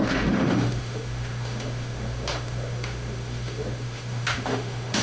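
A few sharp computer mouse clicks over a steady low electrical hum, with a brief rustle about half a second in as the loudest sound.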